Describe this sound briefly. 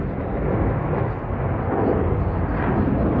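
Military jet passing overhead: a loud, steady, deep rumble of jet engine noise.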